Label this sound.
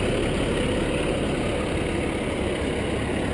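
truck engine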